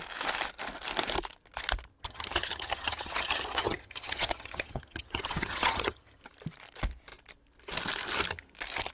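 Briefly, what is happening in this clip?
Clear plastic shrink-wrap crinkling and tearing as it is stripped off a trading-card hobby box, with the cardboard box opened and card packs handled.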